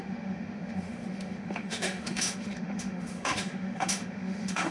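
A metal spoon scraping and clinking against a wok-style pan while stirring macaroni, with a series of sharp clinks, the loudest about three and a half seconds in.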